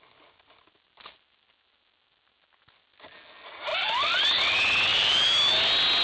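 Electric motor and rotor of an E-sky Belt CP RC helicopter spooling up about three and a half seconds in, a whine that rises steeply in pitch and then levels off. Before that, only a few faint clicks.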